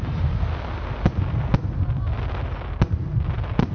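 Japanese aerial firework shells bursting overhead: about six sharp bangs at uneven intervals, two of them close together near the end, over a steady low rumble.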